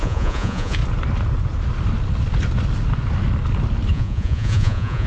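Wind buffeting the microphone of a camera carried on a moving mountain bike, with a few scattered clicks and rattles from the bike on rough ground.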